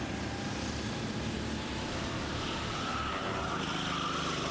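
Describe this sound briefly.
Several Sodi racing karts' engines running on the circuit at once, their pitches rising and falling as they brake and accelerate through the corners.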